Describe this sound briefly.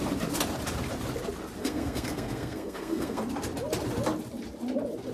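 Domestic pigeons cooing in a crowded breeding loft, several birds at once in an overlapping murmur, with scattered clicks and rustles.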